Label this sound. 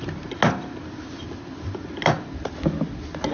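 wood handling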